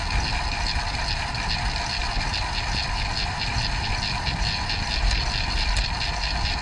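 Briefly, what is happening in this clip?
Wind and road noise on a moving bicycle's camera microphone.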